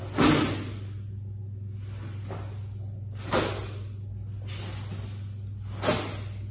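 Karate kata movements: three sharp snaps of strikes, about half a second, three and five and a half seconds in, the first the loudest. Each is led by a breathy rush of movement.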